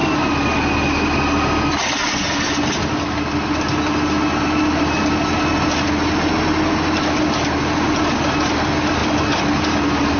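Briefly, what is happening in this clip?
An automated side-loader garbage truck runs at the curb while its arm grips a trash bin. Its engine and hydraulics make a steady whine that shifts slightly in pitch now and then.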